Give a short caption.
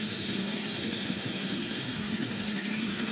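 Eurocopter AS350 Écureuil single-turbine helicopter on the ground spooling up with its main rotor turning.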